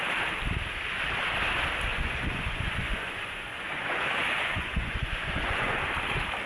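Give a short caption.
Small waves washing on a shallow sandy shore, a steady surf hiss rising and falling in soft swells. Wind gusts buffet the microphone several times with a low rumble.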